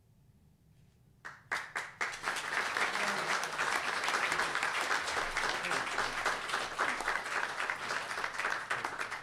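A roomful of people applauding: a few first claps about a second in, then steady clapping that begins to taper off near the end.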